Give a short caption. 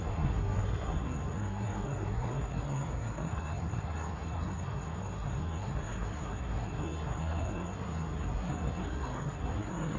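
Backyard ambience.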